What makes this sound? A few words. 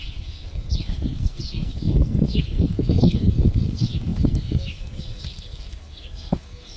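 rooster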